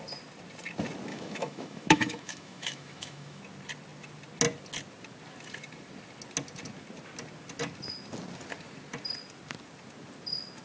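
Veiled chameleon chewing a freshly caught insect: faint, irregular crunchy clicks.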